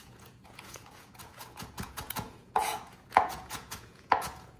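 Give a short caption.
Knife chopping fresh salsa vegetables: irregular runs of quick strokes.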